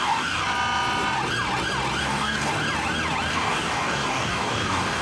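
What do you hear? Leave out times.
UK police car siren in traffic.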